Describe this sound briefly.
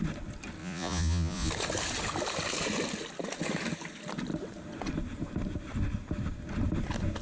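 Irregular rustling, scraping and knocking from an angler moving and handling rod and line while a spotted bass is reeled in and landed, with scattered small clicks.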